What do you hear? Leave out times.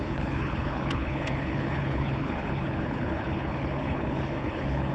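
Steady low engine drone with a constant hum, under an even wash of noise, from the vessels moving through the harbour entrance.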